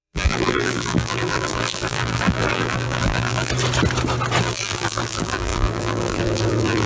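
A dog panting, with scattered small clicks and scuffs.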